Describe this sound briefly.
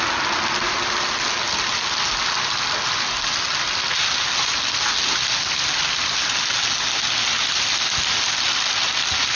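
Rice noodles with beef, bean sprouts and chives sizzling steadily in a wok over a portable gas burner.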